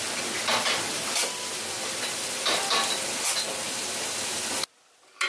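Steady sizzle of food frying, with several sharp clinks of dishes or utensils over it; the sizzle cuts off abruptly about four and a half seconds in, followed by a couple of brief clicks.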